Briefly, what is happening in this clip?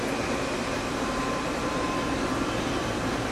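Steady hum of running industrial machinery: fan-like noise with several steady whining tones layered over it.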